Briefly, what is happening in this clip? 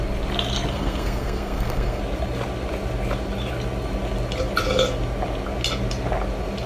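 Ice cubes clinking in a tall glass of iced drink as it is lifted, drunk from and tilted, in a few scattered sharp clinks over a steady low hum.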